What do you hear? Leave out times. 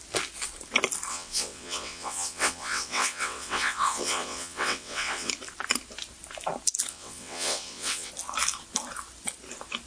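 Close mouth sounds of eating a Hershey chocolate crème choux, a cocoa-dusted, cream-filled choux pastry: biting and chewing as many small clicks and smacks.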